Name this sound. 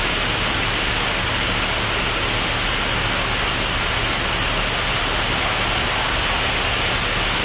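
cricket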